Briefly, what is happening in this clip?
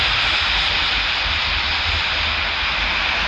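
Steady road traffic on a wet street: car tyres hissing on the wet asphalt as vehicles pass, with a low uneven rumble underneath.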